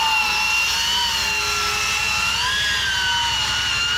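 Handheld electric circular saw ripping a wooden plank lengthwise, its motor whining steadily under load as the blade cuts. The pitch rises sharply just before the end.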